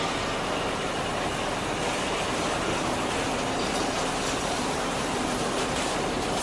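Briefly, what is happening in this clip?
Steady city street traffic at a busy intersection.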